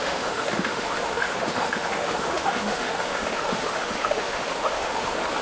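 Shallow rocky stream babbling and trickling over stones, a steady watery rush.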